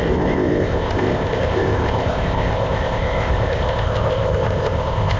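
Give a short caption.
A 2021 KTM 300 TPI's single-cylinder two-stroke engine runs continuously while being ridden, its pitch rising and falling as the throttle is opened and closed.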